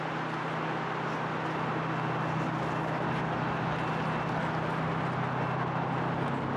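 Steady vehicle noise: a low engine hum over a wash of traffic sound, growing slowly louder.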